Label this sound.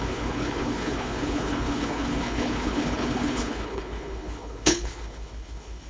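light-curing unit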